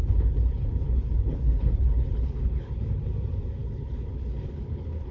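Steady low rumble of a car driving, heard from inside the cabin, easing slightly about halfway through.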